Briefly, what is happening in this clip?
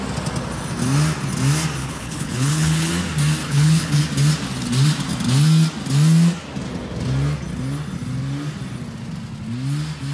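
Vintage John Deere snowmobile's two-stroke engine revving up and down in quick throttle blips.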